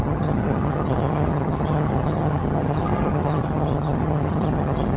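Steady city street noise, a low traffic rumble and hum, with faint, scattered bird chirps above it.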